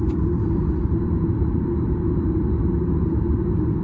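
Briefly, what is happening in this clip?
Steady cabin rumble of a Boeing 737-800 taxiing, its CFM56 jet engines at low thrust together with the cabin air, with a faint steady high tone over the deep drone.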